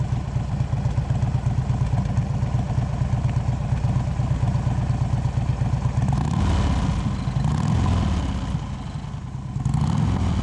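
Harley-Davidson Switchback's Twin Cam 103 V-twin engine idling with a steady low beat. About six and a half seconds in it grows louder for a couple of seconds, then settles back.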